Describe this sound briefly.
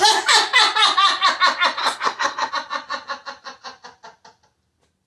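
Someone laughing hard in two long bouts.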